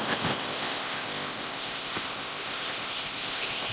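Steady high-pitched drone of insects, with a few faint clicks from the air rifle's parts being handled.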